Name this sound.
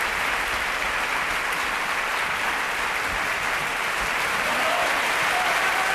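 audience applause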